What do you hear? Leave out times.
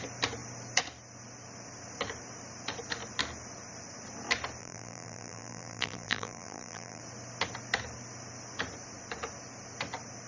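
Computer keyboard being typed on slowly, single key clicks at an uneven pace, over a steady background hum.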